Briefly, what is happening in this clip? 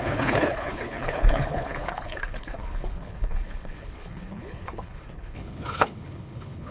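Water pouring and splashing out of a plastic bucket mouse trap onto grass as it is emptied.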